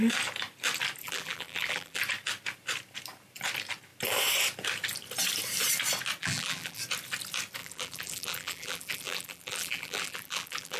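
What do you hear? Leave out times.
A person slurping instant ramyeon noodles loudly, in long noisy pulls.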